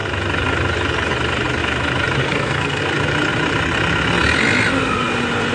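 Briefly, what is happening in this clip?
Tractor diesel engine running.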